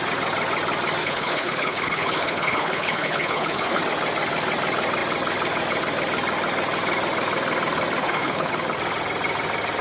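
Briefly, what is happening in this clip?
Engine running steadily at a constant speed, with a fast, even pulse, like a tractor engine idling.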